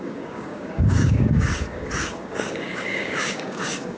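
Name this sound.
ice cream stick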